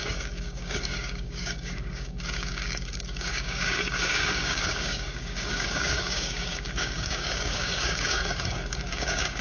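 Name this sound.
tissue paper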